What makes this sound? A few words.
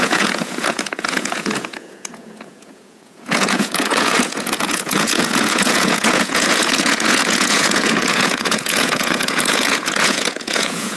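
snack wrapper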